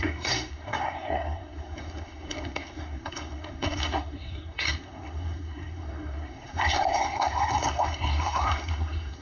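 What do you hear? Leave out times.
Fork clinking and scraping on a plate as rice and lentils are scooped up, in many sharp clicks with some loud ones.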